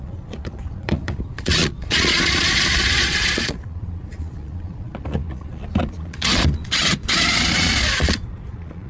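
Power drill backing screws out of a boat's rub rail, running in two spells of about two seconds each, with short trigger blips and clicks around them.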